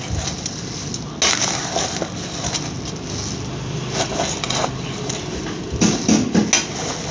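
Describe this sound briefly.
A metal spoon clinking and scraping against a stainless steel bowl while stirring dry puffed rice, with the rustle of the rice between strokes.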